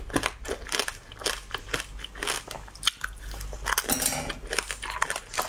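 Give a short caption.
Close-up crunching and chewing of frozen, sugar-glazed cherry tomatoes (tanghulu-style): the hard candy shell cracks in a rapid run of sharp crunches.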